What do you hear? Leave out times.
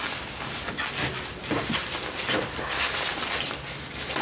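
Thin polyester travel prayer mat rustling and crinkling in quick, irregular strokes as it is unfolded and spread flat by hand.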